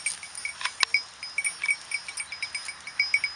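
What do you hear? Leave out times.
Small cowbell on a dog's collar clinking rapidly and unevenly as the dog moves and sniffs about, in runs of quick strikes broken by short pauses.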